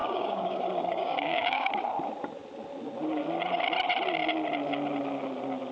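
A motor running steadily, its pitch wavering up and down. Louder stretches of higher-pitched noise come and go about every two to three seconds.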